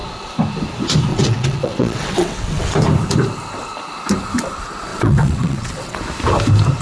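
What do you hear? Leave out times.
Irregular low bumps and rumbles with many sharp clicks and knocks: hands, rod and gear moving and knocking about on a small fishing boat.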